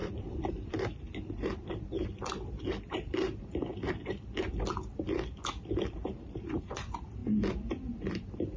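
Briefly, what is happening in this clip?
Crisp biting and chewing of raw papaya salad and fresh vegetables, a steady run of crunchy bites and wet chewing.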